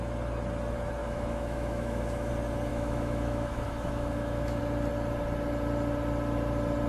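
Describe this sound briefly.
Kubota KX057-4 compact excavator's diesel engine running steadily.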